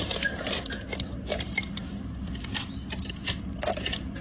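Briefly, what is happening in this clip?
Farrier's hand tools working a horse's hoof: a rasp and a hoof knife scraping and paring hoof horn against the steel shoe, in many short, sharp scrapes and clicks.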